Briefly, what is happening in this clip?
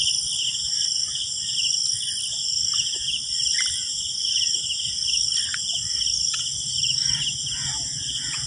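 Common quail calling in short, sharp notes.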